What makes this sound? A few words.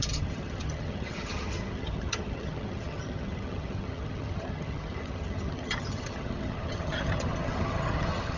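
metal bolts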